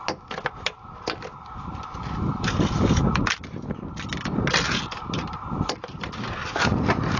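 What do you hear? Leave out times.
Handling noise from a camera being moved around inside a jet ski's engine compartment: scattered clicks and knocks with rubbing and low rumbles, over a steady hum.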